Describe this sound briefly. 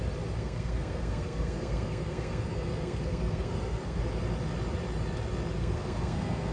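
Carrier rooftop air-conditioning unit running, its compressor and condenser fan making a loud, steady whooshing hum that is heaviest in the low end.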